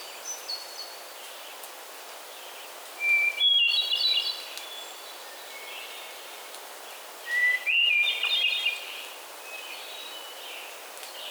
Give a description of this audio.
Hermit thrush evening songs. Zoom H2n with EQ and levels postprocessing.